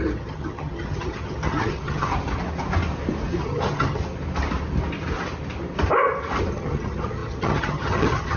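Excited dogs whining and whimpering with scrabbling, clicking and rustling as they clamber about a collapsible plastic whelping box. One loud, short dog call stands out a little past the middle.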